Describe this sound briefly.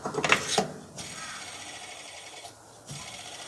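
Scattered knocks, clunks and scrapes of metal being handled inside an open clothes dryer cabinet.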